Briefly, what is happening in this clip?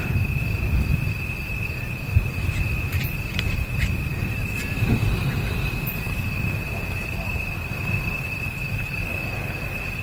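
Steady high-pitched insect trill, typical of crickets at night, running unbroken over a faint low rumble.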